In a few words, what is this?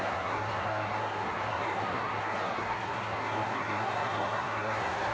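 diesel train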